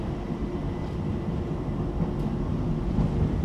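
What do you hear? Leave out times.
Interior of a Bombardier Class 378 electric multiple unit running between stations: a steady low rumble of wheels on rail that swells and eases a little, with a faint steady whine from the traction motors.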